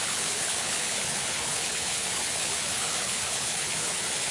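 Public fountain jets splashing steadily, an even rush of falling water with no breaks. Faint voices of people can be heard underneath.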